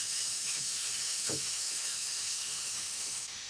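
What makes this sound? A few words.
frying meat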